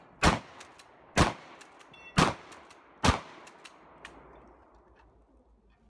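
Shotgun fired four times in quick succession at steel targets, about a second apart, each blast trailing off in echo. A brief metallic ring from a struck steel target comes between the second and third shots, with smaller clacks after the shots.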